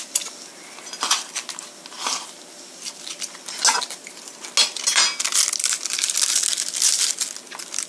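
Raw cabbage being cut and broken apart by hand: a few sharp knocks of a knife through the cabbage onto a plastic cutting board about four to five seconds in, then crisp crackling as the leaves are pulled apart.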